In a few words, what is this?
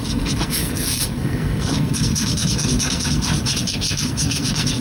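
marker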